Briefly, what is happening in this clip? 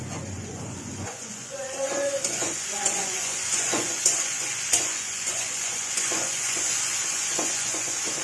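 Onion, green chillies and dried fish frying in oil in an aluminium kadai with a steady sizzle. A metal spatula stirs and scrapes against the pan, with repeated scrapes and clicks.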